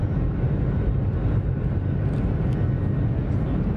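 Steady low rumble of a jet airliner's engines heard from inside the passenger cabin.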